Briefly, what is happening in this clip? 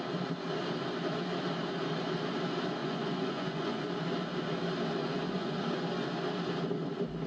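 Pacific Ocean surf, a steady, unbroken roar of waves with no single breaker standing out.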